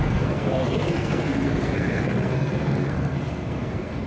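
Steady street traffic noise, a continuous hiss that slowly fades.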